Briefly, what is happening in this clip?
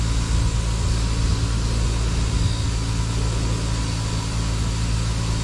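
Bench grinder running with a steady hum while a knife handle is held against its soft wheel.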